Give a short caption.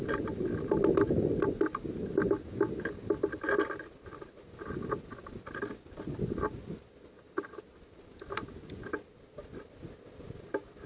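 A great tit and a house sparrow at a wooden platform feeder, their beaks and feet tapping on the wooden tray and seeds: irregular sharp clicks and knocks in bursts, over a low rumble.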